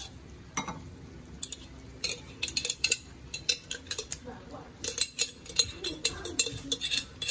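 Metal spoon scraping and knocking against a jar and a metal wok in a quick irregular series of clicks, as thick chilled coconut cream is scooped out and dropped into the pan.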